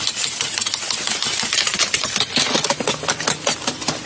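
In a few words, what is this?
hoe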